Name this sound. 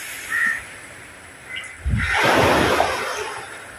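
ocean waves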